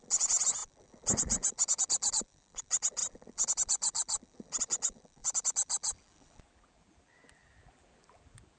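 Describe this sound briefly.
Great tit nestlings inside a nest box giving rapid, high-pitched begging calls in repeated bursts of quick chirps.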